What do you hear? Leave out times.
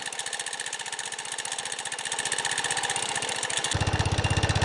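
Cub Cadet 123 garden tractor's single-cylinder Kohler engine idling steadily.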